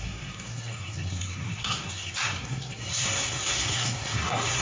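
Chicken karahi on low heat: two sharp metal clinks about two seconds in as the steel bowl of spent charcoal is lifted out of the pan, then a spatula stirring the chicken through the bubbling gravy.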